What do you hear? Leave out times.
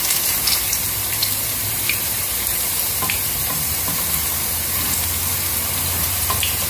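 Grated-potato hash brown patties sizzling steadily in shallow oil in a frying pan, with many small crackles and pops. A metal spatula knocks and scrapes in the pan now and then as the patties are turned over.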